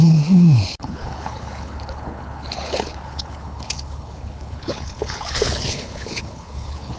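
A man's voice briefly at the start. Then, after an abrupt cut, scattered faint clicks and taps of fishing tackle being handled at the water's edge over a steady low rumble.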